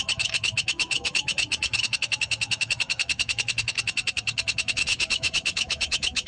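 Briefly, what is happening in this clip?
Walang kecek katydid stridulating: a loud, steady, high-pitched buzzing trill of very fast, even pulses.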